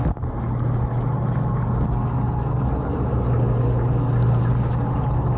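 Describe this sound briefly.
Running dishwasher heard from inside the tub: the wash pump motor gives a steady low hum under the hiss and splash of water jets striking the rack and the waterproof camera, muffled by the camera's waterproof housing.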